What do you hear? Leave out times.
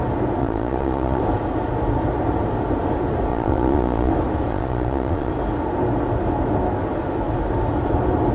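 A car driving at steady speed.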